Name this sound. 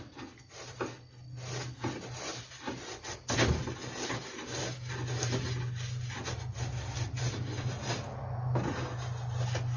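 drawknife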